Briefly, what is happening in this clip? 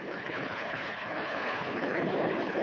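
Jet airliner engines running close by, a steady rushing noise, with gusting wind buffeting the microphone in the rain.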